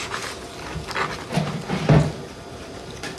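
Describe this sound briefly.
Small laminated picture cards and a paper file folder being handled: faint rustling and small clicks.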